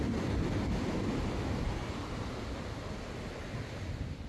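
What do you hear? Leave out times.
Sea waves breaking on the beach.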